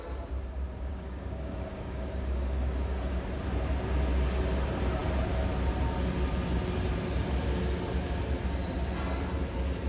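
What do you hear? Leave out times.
Freight train hauled by three diesel-electric locomotives approaching and running through the station, its low diesel rumble growing steadily louder.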